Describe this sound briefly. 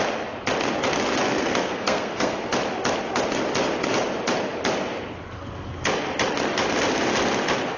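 Rifle gunfire.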